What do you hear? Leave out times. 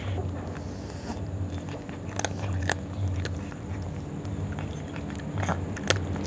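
A tabby cat eating dry kibble: irregular sharp crunches as it bites and chews the hard pellets, over a steady low hum.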